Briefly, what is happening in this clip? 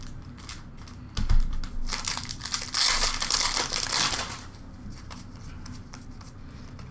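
2021-22 Upper Deck SP Authentic Hockey box and card packs being torn open: several bursts of tearing and crinkling wrapper, with light knocks and clicks as packs and cards are handled.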